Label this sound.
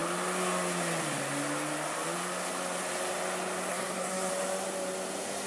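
jet ski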